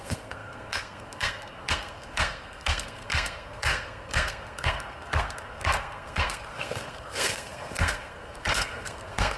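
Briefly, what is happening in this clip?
Wood being chopped.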